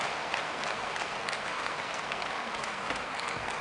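Audience applauding, steady and fairly faint.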